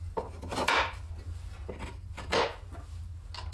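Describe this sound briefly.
Wooden pieces knocking and clicking over a low hum.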